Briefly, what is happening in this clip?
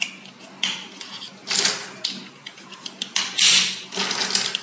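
Hard plastic interlocking building blocks being pressed and snapped together by hand.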